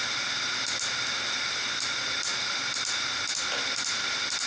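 Short, sharp clicks of a computer mouse and keyboard, about a dozen, some in quick pairs, over a faint steady electrical whine.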